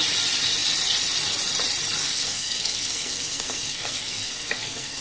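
Chopped onion dropped into hot oil in a small saucepan, sizzling with a steady hiss that slowly dies down as the oil cools around them. A few light knocks from the wooden spatula scraping the onion in.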